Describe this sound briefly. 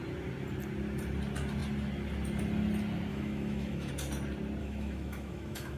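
Small clicks and taps from handling a phone and a handheld camera, over a low steady hum that swells and fades.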